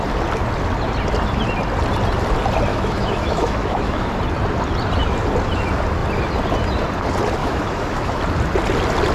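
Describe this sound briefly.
Fast water of a rocky mountain trout stream rushing steadily, with scattered small splashes and gurgles.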